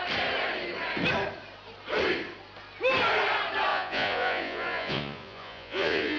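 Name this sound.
haka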